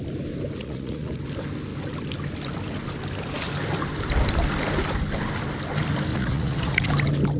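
Choppy lake water sloshing and lapping against a camera held right at the surface, a steady watery wash with a low rumble.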